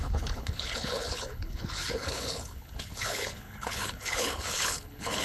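Milk squirting into a pail in short hissing strokes, about two a second, as livestock are milked by hand.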